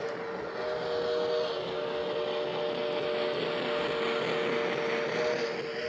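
Model train running on the layout track, a steady hum over wheel noise that swells for a few seconds and drops away near the end.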